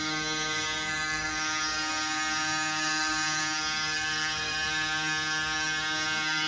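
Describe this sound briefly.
Panasonic ES-RT37 electric shaver running.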